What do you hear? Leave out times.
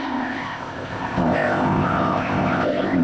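Drift car sliding sideways under power, its engine revving up and down with the throttle while the rear tyres squeal and screech as they spin to smoke.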